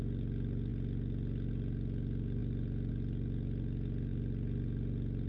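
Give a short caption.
Exhaust of a BMW 330i's N52B30 3.0-litre straight-six, fitted with a BMW Performance rear silencer and a gutted, straight-piped middle silencer, idling steadily during cold-start warm-up while the idle speed is still being regulated down.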